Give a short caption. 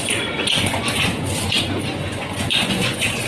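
A person eating rice and egg curry by hand: faint, short wet clicks of chewing and of fingers working the rice in a steel plate, about seven in all at an uneven pace.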